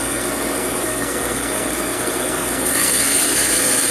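The King Kong GT 110 quadcopter's small brushless motors run steadily, spinning three-blade props at low throttle. The sound gets a little louder and brighter about two and a half seconds in. The motors are not running at matching speeds, which the owner blames on a defective motor or speed controller.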